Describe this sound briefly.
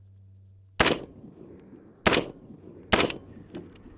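Shots from a BCM mid-length AR-15 carbine fired from a barricade.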